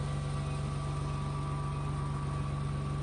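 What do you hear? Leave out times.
Hyster forklift's propane (LPG) engine idling steadily, running good on a newly fitted fuel vaporizer that has cured its excessive-fuel no-start.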